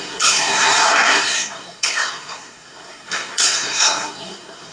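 Metal spatula scraping and clinking against a metal kadai as chicken curry in thin gravy is stirred, with a few sharp clinks about two and three and a half seconds in.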